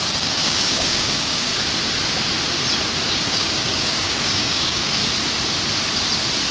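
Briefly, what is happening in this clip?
Hurricane wind and rain in the trees.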